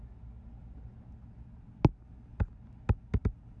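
Five short, sharp clicks in the second half, a light input click or tap while picking a colour in a drawing app, over a low steady hum.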